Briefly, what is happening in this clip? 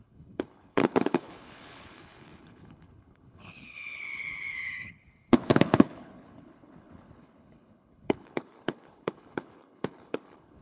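Fireworks display: a string of sharp bangs from aerial shells launching and bursting, with long stretches of dense crackling and hiss.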